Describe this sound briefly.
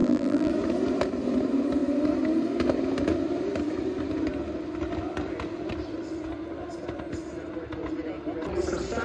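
Pack of single-seater race cars heard from a distant grandstand.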